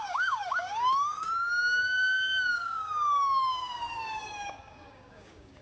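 Police car siren sounding in short bursts: a few quick yelp sweeps, then one long wail that rises and slowly falls before cutting off suddenly after about four and a half seconds.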